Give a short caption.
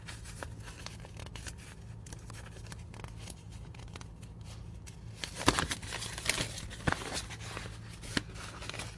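A folded paper wiring diagram being handled and opened out.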